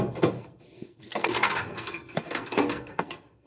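A fan shroud knocking and scraping against a radiator as it is worked into place, with two sharp knocks near the start and a longer rattling, scraping stretch in the middle; the shroud does not fit the new aluminum radiator.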